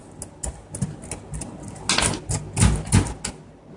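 Precision screwdriver turning tiny Phillips screws into the plastic base of a Toshiba Satellite A665 laptop: a run of irregular small clicks and ticks, with a few louder clicks a little after halfway.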